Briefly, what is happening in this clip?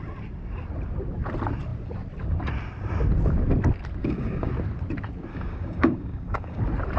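Steady low rumble of wind and water around a small fishing boat, with scattered knocks and clicks.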